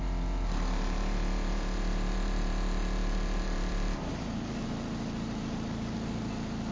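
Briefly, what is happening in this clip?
FI Audio BL18 18-inch subwoofer, driven by an Arc Audio 2300se amplifier in a large ported box tuned to 28.5 Hz, playing loud held bass notes inside a closed pickup cab.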